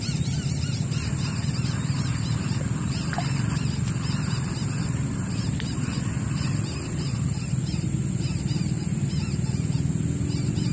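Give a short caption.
Outdoor field ambience: animal calls over a steady high insect drone.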